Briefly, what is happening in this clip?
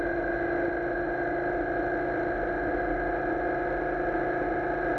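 Royal Enfield Interceptor 650's parallel-twin engine running at steady cruising revs, heard from the handlebars.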